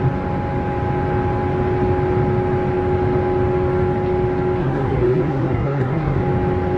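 117 series electric train's traction motors whining at a steady pitch at running speed, over the rumble of wheels on the track, heard from inside the passenger car.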